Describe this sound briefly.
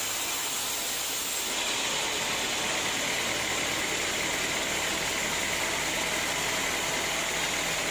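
Band sawmill running and sawing a teak log: a steady motor hum under a bright hiss from the blade.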